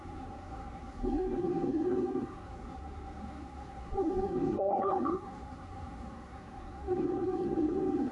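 Telephone ringback tone, the ringing heard by a caller while the call is not yet answered: a low, buzzy tone about a second long, sounding three times roughly every three seconds. A brief, louder sound cuts in over the second ring.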